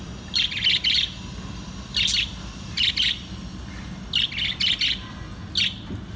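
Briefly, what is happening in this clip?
Pet budgerigars chirping in their cage.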